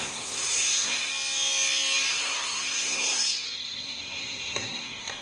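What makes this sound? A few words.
table saw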